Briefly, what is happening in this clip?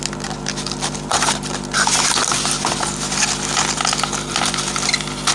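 Paper tea sachets and the cardboard gift box rustling and scraping as the sachets are tugged at in their packing.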